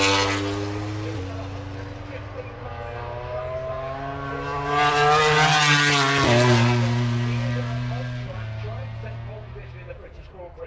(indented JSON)
{
  "title": "Silverstone Circuit, Towcester, UK - british motorcycle grand prix 2022 ... moto grand prix ...",
  "date": "2022-08-06 14:27:00",
  "description": "british motorcycle grand prix 2022 ... moto grand prix qualifying two ... dpa 4060s on t bar on tripod to zoom f6 ...",
  "latitude": "52.08",
  "longitude": "-1.01",
  "altitude": "158",
  "timezone": "Europe/London"
}